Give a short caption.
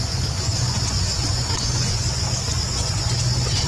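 Steady high-pitched chirring of an insect chorus (crickets or cicadas), over a low steady rumble of outdoor background noise, with a few faint ticks.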